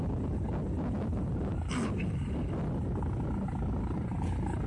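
Air ambulance helicopter, a Eurocopter EC135, approaching to land: its rotor and turbine engines make a steady low rumble.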